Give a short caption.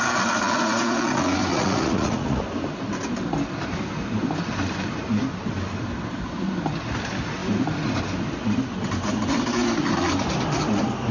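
A Stadler ABe 4/12 "Saphir" three-car low-floor electric multiple unit of the metre-gauge Wynental- und Suhrentalbahn passing close by, its wheels rumbling on the rails.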